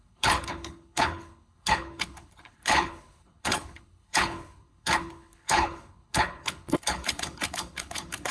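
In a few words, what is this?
ratchet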